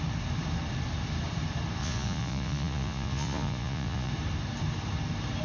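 Steady low rumble of a working restaurant kitchen's equipment, with a couple of faint clinks of cooking utensils about two and a half and nearly three and a half seconds in.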